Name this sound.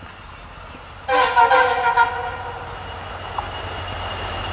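train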